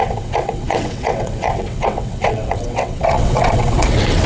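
Small screws being driven by hand with a screwdriver into the plastic back of a wireless access point: regular soft clicks, about two or three a second, turning into a rougher scraping about three seconds in.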